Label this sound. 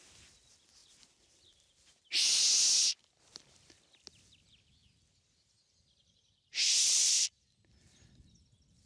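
shushing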